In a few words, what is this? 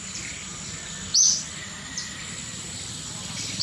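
bird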